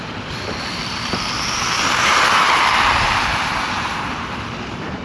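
Brushless-converted Maverick DOHA RC truck (Hobbywing 2435 4500KV brushless motor) driving past at speed: motor whine and tyre noise on asphalt swell to a peak about two seconds in, then fade as it runs away.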